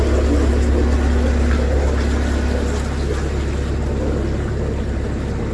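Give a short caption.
A narrowboat's diesel engine running steadily under way, a low rumble.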